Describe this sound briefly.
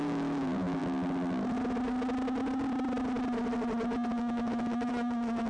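FPV quadcopter's electric motors and propellers running at a steady pitch, heard very loud through its onboard camera.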